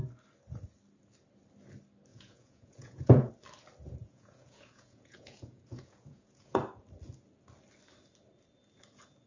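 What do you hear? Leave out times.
Spatula stirring a thick mashed-potato mixture in a glass bowl as flour is worked in to stiffen it: soft irregular squelches and scrapes.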